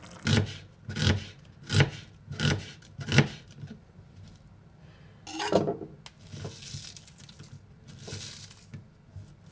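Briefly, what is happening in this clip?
A sharp glass clink.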